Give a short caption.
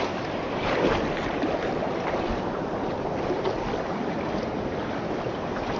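Fast-flowing mountain river rushing steadily over stones.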